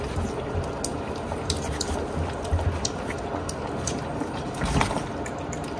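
Several Shiba Inu puppies lapping thin, milky weaning food from a shallow dish: scattered small wet licking clicks, with a soft bump about four and a half seconds in.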